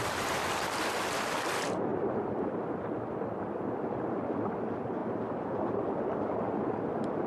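Mountain stream water rushing, full and hissing at first. About two seconds in it turns dull and muffled, the sound of the stream heard underwater.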